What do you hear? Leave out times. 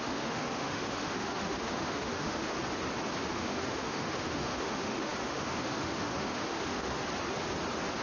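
Waterfall rushing: a loud, steady roar of falling water.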